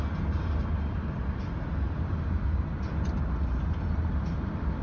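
Steady low drone of a car driving on the road, heard from inside the cabin: engine and tyre noise.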